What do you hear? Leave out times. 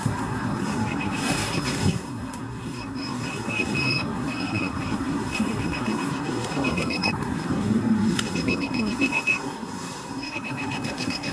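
Handheld metal-detecting pinpointer beeping in runs of rapid short beeps that stop and start several times as it is moved about in the hole, signalling a metal target in the soil. A steady low rumble runs underneath.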